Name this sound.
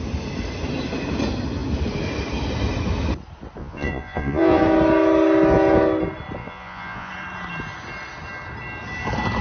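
train horn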